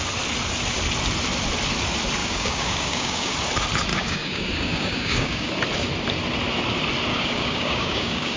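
Water spilling through a leak in a wooden canal lock gate and splashing into the lock chamber below: a steady rush of falling water.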